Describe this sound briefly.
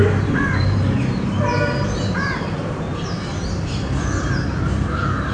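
Birds calling in the background: many short chirps and whistles.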